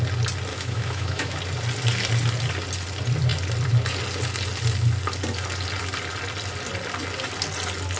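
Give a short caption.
Batter-topped tofu fritters deep-frying in hot oil in a pan: steady sizzling and crackling with scattered sharp pops, as the pieces are turned over with metal tongs.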